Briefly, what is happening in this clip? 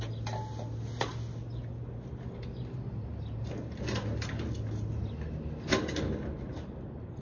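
A few sharp metallic clicks at the latch and padlock of a steel roll-up storage-unit door over a steady low hum.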